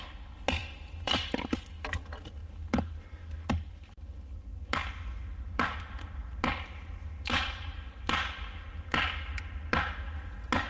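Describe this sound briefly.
Hatchet chopping a thin stick on a tree stump.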